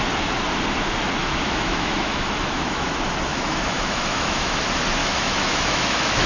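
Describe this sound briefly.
Steady rushing of water, as from a mountain stream or falls.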